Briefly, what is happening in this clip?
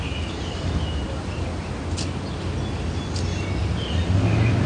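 Birds chirping, with a few light clicks.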